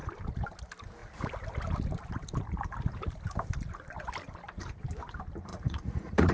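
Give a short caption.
Small waves lapping and gurgling against a kayak hull with gusty wind rumbling on the microphone.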